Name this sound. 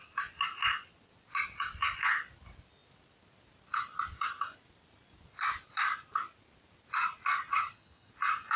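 mallet and chisel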